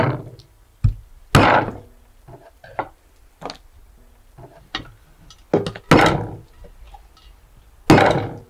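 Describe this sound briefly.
Heavy meat cleaver chopping through beluga sturgeon heads on a wooden stump block.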